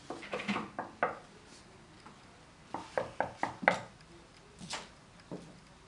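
Sharp clicks and clatter of small hard objects handled at a desk, in two quick bursts of several knocks each, followed by a few footsteps on a hard floor in a small, echoing room.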